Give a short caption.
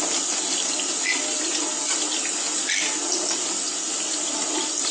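Kitchen tap running steadily, its stream splashing onto a hand and into a stainless steel sink.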